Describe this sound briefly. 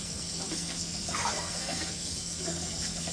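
Water running at a kitchen tap and being poured from a stainless steel bowl into a plastic fermenting bucket, topping up homebrew wort with water.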